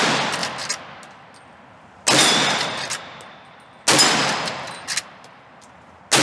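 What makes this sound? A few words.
rifle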